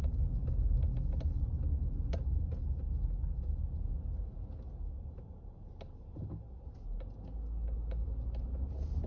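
Low rumble of a car's engine and tyres heard from inside the cabin while driving slowly, dipping quieter for a couple of seconds past the middle, with a few faint ticks.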